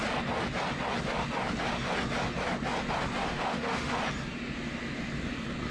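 A folded cloth rubbed quickly back and forth over a carpet's pile by hand, about three rasping strokes a second, to work out a freshly steamed stain; the rubbing stops about four seconds in. A steady low hum runs underneath.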